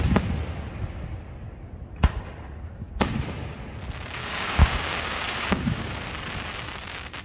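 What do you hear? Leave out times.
Fireworks display.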